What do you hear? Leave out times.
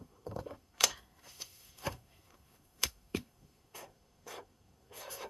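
Invisible-ink marker scratching across paper in many short, irregular strokes, mixed with the rustle of stickers being peeled off a sheet and pressed onto the pages.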